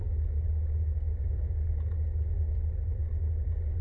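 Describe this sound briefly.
Steady low rumble of a moving bicycle ride: wind buffeting the microphone together with tyre and road noise. Light scattered clicks and rattles from the bike run through it.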